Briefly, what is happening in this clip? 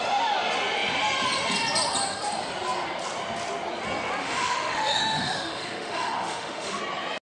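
Spectators' voices and calls in a gymnasium, with a basketball dribbled on the hardwood court.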